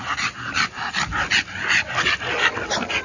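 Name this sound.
dog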